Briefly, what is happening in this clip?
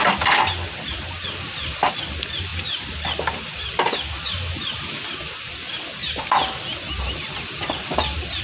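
Hammer blows on the steel handlebar frame of a Quick E85 hand tractor, straightening a part bent when the tractor rolled over.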